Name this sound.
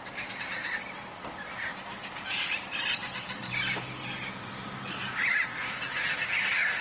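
parrot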